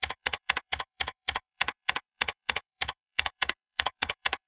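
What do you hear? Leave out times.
Computer keyboard typing.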